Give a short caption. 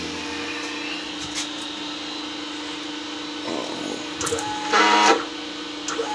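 Steady machine hum from the powered-up CNC mill setup.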